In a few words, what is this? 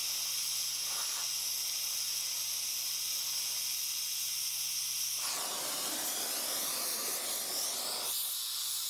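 gas torch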